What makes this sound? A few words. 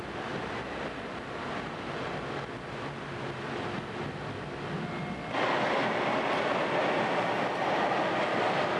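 subway train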